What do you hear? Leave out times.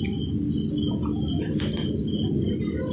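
Crickets chirping steadily in the background, a faint high continuous trill, over a low background hiss.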